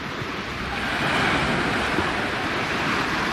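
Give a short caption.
Small waves breaking on a sandy beach.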